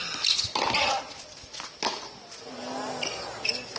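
Tennis racket strikes on the ball: a sharp crack as the serve is hit, then another crack about two seconds in.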